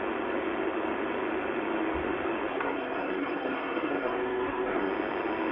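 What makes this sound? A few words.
radio static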